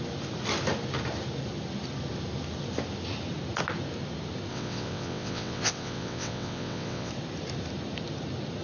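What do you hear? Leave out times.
Light metallic clicks and rattles of a bicycle chain and chain tool being handled.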